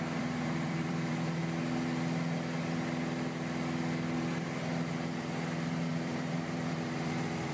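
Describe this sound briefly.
Piper Warrior's four-cylinder Lycoming piston engine and propeller running steadily at takeoff power, heard from inside the cockpit, through the takeoff roll and into the climb.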